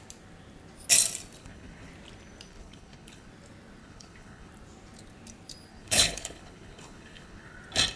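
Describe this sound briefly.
Black peppercorns and soaked urad dal dropped into a stainless-steel mixer-grinder jar, clattering against the metal.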